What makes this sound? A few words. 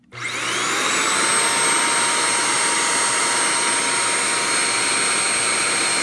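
vacuum cleaner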